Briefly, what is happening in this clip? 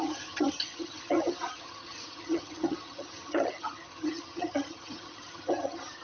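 A spatula stirring boiled baby potatoes in a nonstick frying pan: irregular scrapes and knocks against the pan as the potatoes are turned through oil and spices, over a faint sizzle.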